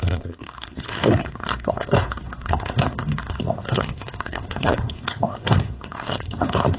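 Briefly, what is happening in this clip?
Close-miked gulping and swallowing as green-tangerine ade (cheonggyul-ade) is drunk from a glass mug in a long draught.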